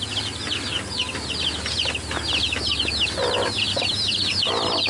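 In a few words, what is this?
chicken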